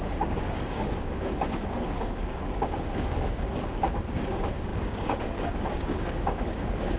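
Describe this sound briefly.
JR KiHa 147 diesel railcar running along the line: a steady low rumble of engine and wheels.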